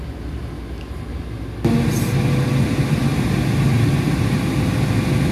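Philips air fryer starting up about two seconds in: its fan comes on suddenly and runs with a steady whir and hum.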